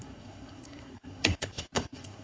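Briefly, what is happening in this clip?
Kitchen knife cutting through a block of paneer and tapping against a wooden chopping board: a run of short, crisp clicks and knocks.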